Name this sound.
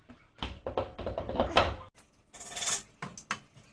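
impact wrench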